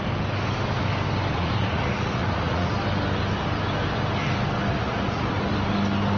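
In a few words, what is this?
rumble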